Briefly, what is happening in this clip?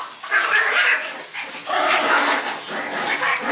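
Small dogs barking and yipping excitedly in several long bursts with short breaks between them, worked up by a mouse they are chasing.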